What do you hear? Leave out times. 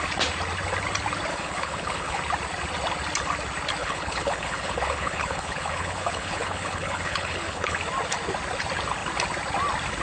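Shallow stream running and babbling over stones, steady throughout, with a few sharp clicks standing out above it.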